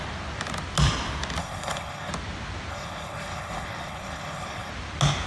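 Three sharp striking blows at the felling cut of a large tree: two about a second apart, then a third about four seconds later.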